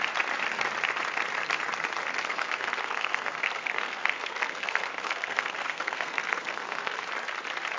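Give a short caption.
Audience applause.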